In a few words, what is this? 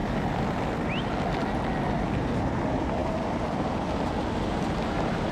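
engine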